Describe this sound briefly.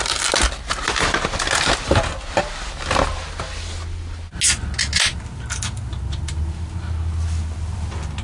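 Clothing and gear being handled: fabric and nylon rustling as a duffel bag is packed and snow pants are pulled on, with a few sharp clicks and knocks along the way.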